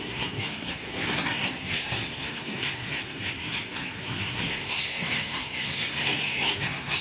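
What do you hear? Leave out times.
Freight train of open-top steel wagons rolling past close by: a steady rumble of wheels on rail with rapid clicking as the wheels cross rail joints.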